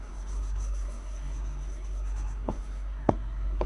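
A pen stroking across a green writing board as a word is written, a faint scratching with a few light taps in the second half. A steady low hum runs underneath.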